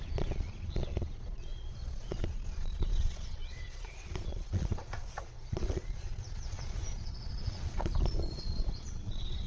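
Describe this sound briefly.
Steady low rumble of wind and a bicycle rolling over a paved path, with scattered knocks and rattles.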